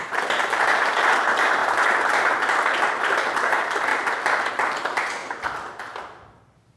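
Audience applauding, a steady clatter of many hands that dies away about six seconds in.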